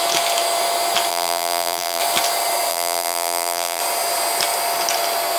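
Aorika 120 W cordless handheld vacuum running steadily, an airy rush of suction with a steady whine on top. A few light clicks scattered through it, as pennies are pulled up into the clear dust cup.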